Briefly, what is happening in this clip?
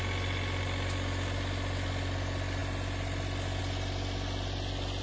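MCM MS30 mini skid steer's engine running steadily with a deep hum.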